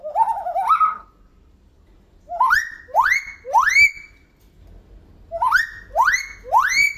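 Common hill myna whistling: a short wavering call, then two runs of three sharp rising whistles, each sweeping quickly upward.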